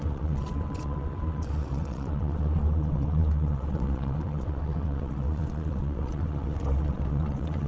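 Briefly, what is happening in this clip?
Steady low rumble of a car heard from inside the cabin.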